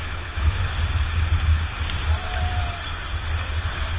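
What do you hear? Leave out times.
Bhote Koshi river whitewater rushing steadily around an inflatable raft, over a constant uneven low rumble.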